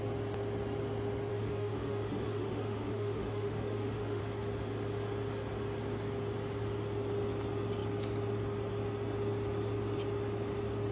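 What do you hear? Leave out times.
Steady machine hum, a low drone with a fixed higher tone over it, with a few faint clicks scattered through it.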